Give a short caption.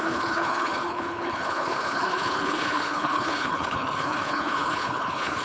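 Sur-Ron electric dirt bike's drivetrain whining while riding, over wind and tyre noise.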